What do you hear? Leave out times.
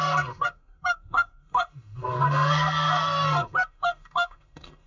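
Goose calls blown by hunters to work incoming lesser Canada and cackling geese: a string of short, quick clucks and honks.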